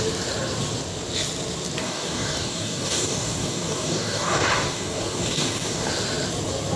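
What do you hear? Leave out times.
Tofu pieces being dropped by hand into coconut-milk gulai sauce in an aluminium wok: soft splashes and a few small sharp clicks over a faint steady hiss.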